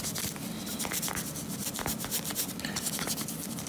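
Cotton makeup pad rubbing polish into a stainless-steel watch case by hand: a faint, scratchy rubbing with a few light clicks scattered through it.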